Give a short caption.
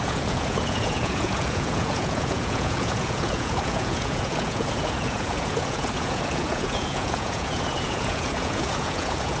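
Steady rush of flowing water, with birds calling over it.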